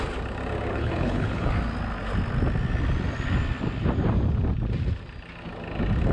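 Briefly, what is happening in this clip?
Homemade 4x4 tractor's engine running while driving, its revs rising and falling.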